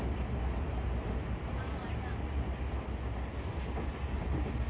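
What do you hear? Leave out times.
Passenger train coach running at speed, a steady low rumble of wheels on the track heard from an open doorway.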